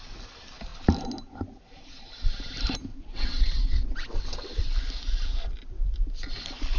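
Handling noise while a hooked largemouth bass is fought from a boat on a spinning rod: a sharp knock about a second in, then irregular low knocks, rubbing and rustling from the rod, reel and a hand working near the camera.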